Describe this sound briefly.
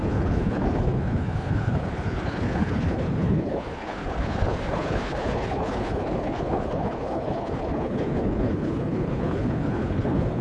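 Wind rushing over a helmet-mounted camera's microphone as a bungee jumper swings upside down on the cord, a steady rumbling noise with a faint whistle coming and going.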